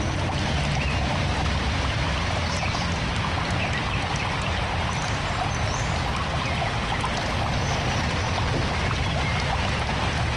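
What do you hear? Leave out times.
Water trickling steadily into a small garden fish pond, with scattered small drips landing on the surface.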